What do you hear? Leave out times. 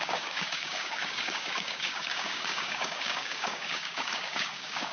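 Several people wading through shin-deep muddy floodwater in boots, their steps splashing and sloshing steadily.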